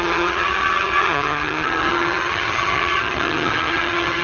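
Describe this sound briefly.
150cc racing motorcycle engine heard from onboard at full race pace. Its pitch climbs and drops again and again as the rider shifts gears and eases off for corners.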